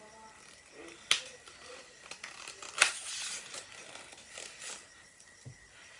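Pages of a paperback picture book being handled and turned: a sharp click about a second in, then a louder, brief paper rustle about two and a half seconds in.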